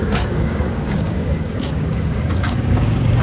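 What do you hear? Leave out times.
Outdoor background rumble of traffic.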